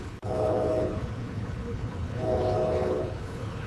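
A train horn sounds two blasts, the second longer, over the steady low rumble of an NJ Transit commuter train running, heard from inside a passenger car.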